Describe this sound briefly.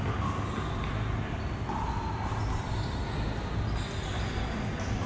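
Pickleball paddles striking the hard plastic ball and the ball bouncing on the floor, sharp pocks scattered irregularly from this court and neighbouring ones, over a steady low hum in a large hall.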